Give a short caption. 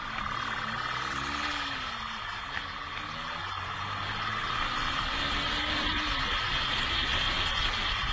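Motorcycle engine being ridden hard through streets.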